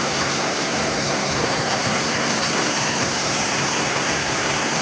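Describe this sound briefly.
Spring water trickling and splashing over rocks.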